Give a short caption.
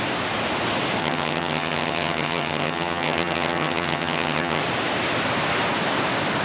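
Surf breaking and washing up a sandy beach: a steady rushing noise.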